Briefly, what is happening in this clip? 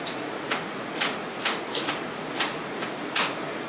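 Light, irregular clicks and taps from a toddler's bare feet and a small toy skateboard on the floor.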